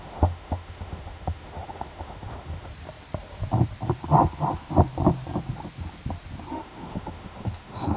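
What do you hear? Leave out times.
A man weeping close to a microphone: irregular sobs and caught breaths.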